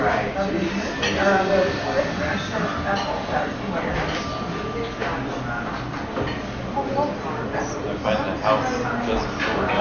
and we finish up breakfast...